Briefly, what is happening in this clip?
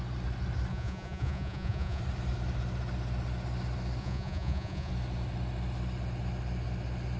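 Heavy machinery engine idling, a steady low hum.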